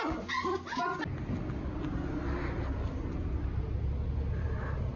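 A woman speaks briefly for about the first second, then the sound changes suddenly to a steady low rumble with a light hiss.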